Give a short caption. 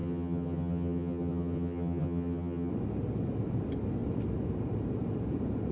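Airliner cabin noise in flight: a steady, low roar with no change.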